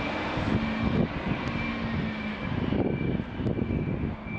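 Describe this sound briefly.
Wind buffeting the microphone.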